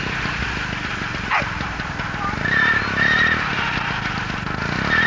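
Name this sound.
motor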